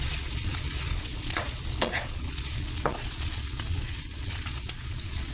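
Chopped grilled chicken frying and sizzling in a pan over high heat while a wooden spoon stirs and scrapes it. A few sharp pops come as the fat spatters from the chicken skin.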